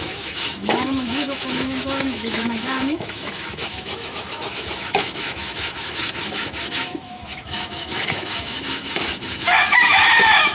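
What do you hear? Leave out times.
A hand scrubbing the soot-blackened outside of a rice pot with wet grit: rapid, steady gritty rubbing strokes that stop briefly a few times, scouring off the soot.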